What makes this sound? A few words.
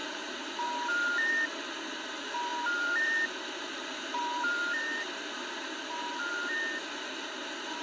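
intercept tone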